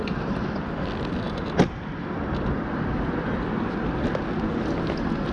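Steady city street noise with traffic, and one sharp knock about one and a half seconds in.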